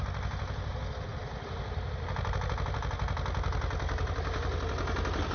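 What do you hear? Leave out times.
Air-cooled diesel engine of a small Soviet wheeled tractor running steadily under load while it pulls a finger-wheel hay rake.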